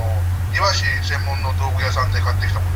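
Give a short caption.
A voice speaking in short, scattered phrases over a steady low hum.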